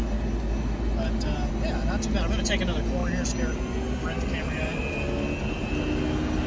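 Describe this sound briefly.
A man talking inside the cabin of a moving electric-converted Fiat X1/9, over steady road and wind rumble.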